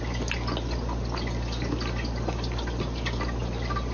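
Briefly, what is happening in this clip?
Soft wet mouth clicks and smacks of someone chewing a mouthful of fried fish and rice.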